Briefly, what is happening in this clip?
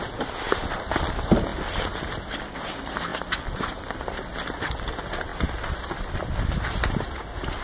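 Footsteps on brick block paving: a run of irregular light knocks and scuffs.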